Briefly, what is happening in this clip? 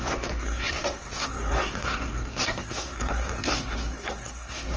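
Irregular clacks, knocks and taps of split bamboo strips being handled and laid into a trellis lattice, some in quick clusters.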